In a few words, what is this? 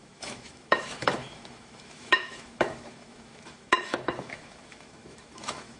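spoon and bowl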